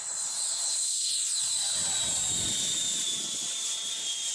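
Twin 72 mm electric ducted fans of a foam RC Boeing 767 model whining at full power for takeoff. The high whine holds steady, loudest in the middle, and its pitch sinks slowly toward the end.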